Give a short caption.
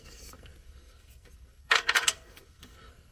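Hand tools and sheet-metal furnace parts clinking and scraping during work on the blower housing, over a low steady hum.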